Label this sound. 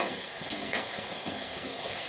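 frying food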